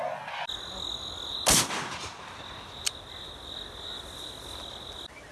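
A single shotgun shot, sharp and loud with a short tail, about two seconds in. Under it runs a steady high-pitched insect drone that stops about five seconds in.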